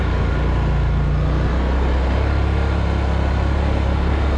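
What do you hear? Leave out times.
Polaris Scrambler XP 1000S ATV's twin-cylinder engine running steadily at light, part throttle under way.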